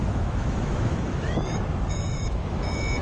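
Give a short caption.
Wind buffeting the microphone during paraglider flight, a steady loud rumble.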